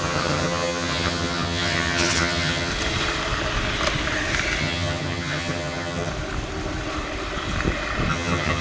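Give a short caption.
Wind buffeting the microphone of a camera on a moving bicycle, with highway traffic passing alongside.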